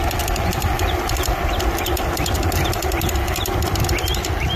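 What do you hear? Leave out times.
Riding noise from a small electric bike or scooter on rough, cracked asphalt. Wind rumbles on the microphone under a steady motor hum, with frequent rattles and clicks from the ride over the broken pavement.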